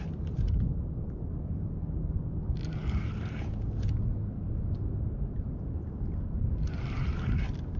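A spinning reel is cranked in three short spells about four seconds apart as the lure is worked. Under it runs a steady low rumble of light wind and water.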